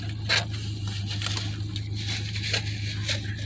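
Eating sounds: a plastic fork scraping and rustling in a takeout container of noodles, with chewing and mouth clicks, over a steady low hum.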